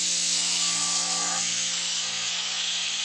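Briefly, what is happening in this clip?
Stick (arc) welding on steel: the electrode arc crackles and hisses steadily.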